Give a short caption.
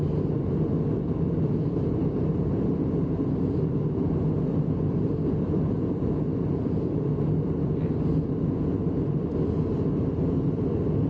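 Jet airliner cabin noise in cruise: the steady, low drone of the engines and the airflow over the fuselage, heard from inside the cabin, with no change in level.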